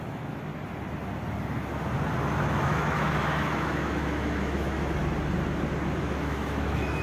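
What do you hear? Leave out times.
NefAZ city bus heard from inside the cabin as it pulls away and drives along the street.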